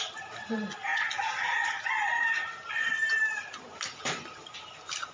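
A rooster crowing once: a long crow starting about half a second in and lasting around two seconds, with a few short sharp clicks around it.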